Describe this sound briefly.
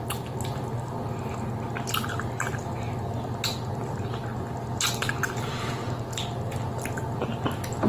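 Close-up mouth sounds of a person biting and chewing fatty oxtail meat off the bone: irregular wet smacks and clicks, a few sharper than the rest, over a steady low hum.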